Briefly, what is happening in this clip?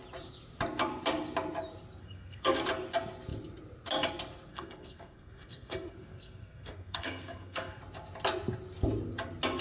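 Socket ratchet clicking in short, uneven runs as 9/16-inch bolts are backed out of a tiller's steel engine guard, with sharp metal clinks of the tool against the bolts.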